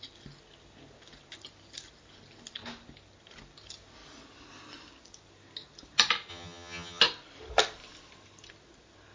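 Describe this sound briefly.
Close-miked chewing and wet mouth sounds of someone eating spaghetti bolognese.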